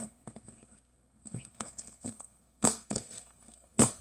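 Hands kneading and folding cloud slime with Orbeez water beads mixed in: a string of short, soft sticky clicks and pops, with two louder sharp ones, about three seconds in and near the end.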